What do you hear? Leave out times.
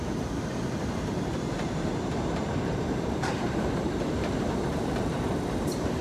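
R68A New York City subway train running past on the elevated steel track.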